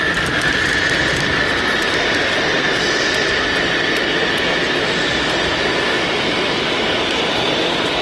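Scale RC trucks driving in convoy, their engine-sound modules running steadily over the exhibition hall's constant background roar; a high whine fades away about two-thirds of the way through.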